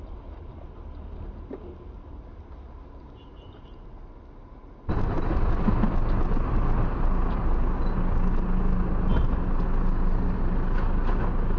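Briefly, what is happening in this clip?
Road and engine noise from inside moving cars.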